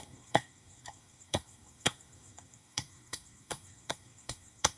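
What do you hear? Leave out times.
Machete chopping sticks of wood against a log: a long series of sharp, irregularly spaced blows.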